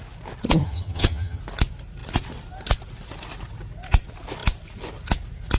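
Hand pruning shears snipping small branches of a young durian tree: about ten sharp clicks, roughly half a second apart, with a short pause in the middle.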